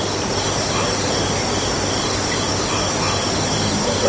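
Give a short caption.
A steady chorus of night insects chirping in a fast, even pulse.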